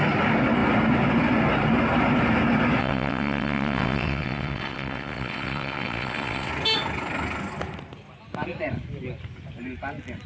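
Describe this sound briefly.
Crown CCH 106 rice combine harvester running, its engine a steady hum.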